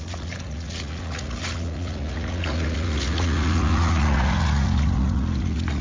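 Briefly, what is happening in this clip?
Footsteps wading through shallow water and wet mud, with small splashes and squelches.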